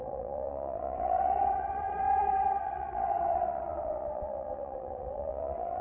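Civil defence warning siren howling, its pitch slowly rising and falling and starting to rise again near the end. This up-and-down howl is the German public warning signal, sounded here as a test.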